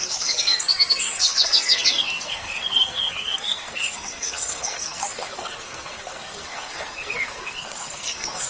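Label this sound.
bird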